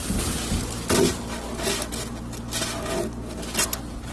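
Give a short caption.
Tissue paper rustling and crinkling as it is pulled out of a cardboard box, with light handling of small items inside the box. The noise comes in short separate rustles.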